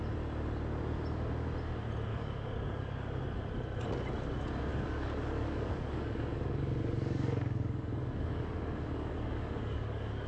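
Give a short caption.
Motor scooter engine running under way, its pitch rising and falling as the rider speeds up and slows, over steady road and wind noise.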